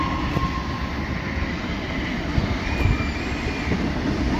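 Distant steam locomotive whistle held on one steady note, ending about a second in, over a low steady rumble. A brief faint higher whistle tone comes around the middle.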